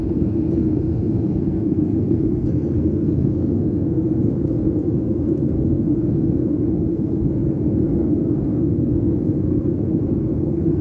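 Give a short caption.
Cabin noise inside a GOL Boeing 737 airliner in cruise: a loud, steady drone of the jet engines and rushing air with a constant deep hum.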